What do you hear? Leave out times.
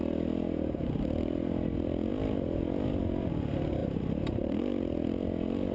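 Dirt bike engine running under throttle, heard from the rider's own onboard camera, its pitch rising and falling with throttle changes along the trail.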